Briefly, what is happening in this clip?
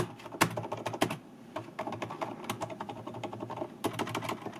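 Continuous typing on a mechanical keyboard fitted with silent 'peach' switches, giving soft, muffled keystrokes.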